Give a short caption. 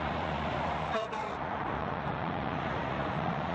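Heavy diesel trucks and a ute driving past on a highway, one after another. A steady low engine drone and tyre noise swell and fade as each vehicle goes by.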